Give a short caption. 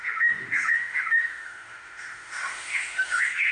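Rats squeaking in quick runs of high chirps and short sliding squeals, typical of rats squabbling over food.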